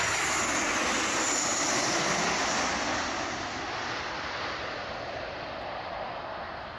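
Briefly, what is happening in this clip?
Boeing 737-800 jet airliner on final approach.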